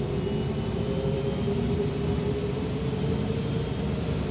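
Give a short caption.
Cabin noise of a VMZ-5298.01 trolleybus in motion: a steady rumble of the running gear and road with the electric traction drive's whine slowly rising and falling in pitch as the bus speeds up and slows.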